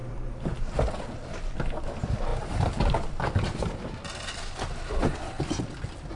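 Irregular knocks and rattles from wire rabbit cages being handled, thinning out toward the end.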